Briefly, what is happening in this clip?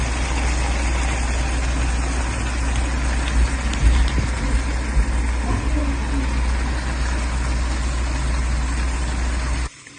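Coconut-milk curry gravy simmering in a pan with hard-boiled eggs: a steady bubbling, sizzling hiss.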